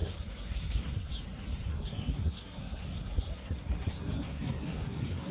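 Outdoor ambience: an uneven low rumble of wind on the microphone, with a few faint bird chirps.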